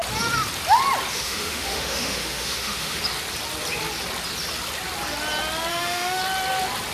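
Shallow running water in a play stream, splashed by a toddler's wading steps. Children's voices call out over it: a sharp high shout about half a second in and a longer call near the end.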